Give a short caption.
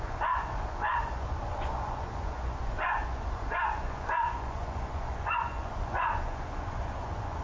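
Dog barking again and again.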